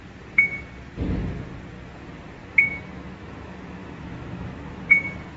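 Touchscreen key beeps from a Mio MiVue 786 dashcam: three short high beeps about two seconds apart, each confirming a tap on the menu. A low handling thump comes just after the first beep.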